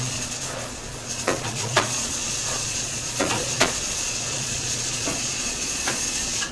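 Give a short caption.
Handheld degaussing coil humming low and steadily from the mains current, as it is waved close to a CRT television to demagnetise the screen and clear its colour discolouration.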